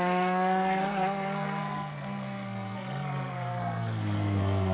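Rally car engine running at high revs, a steady note that sags and fades a little in the middle, then climbs and gets louder again toward the end.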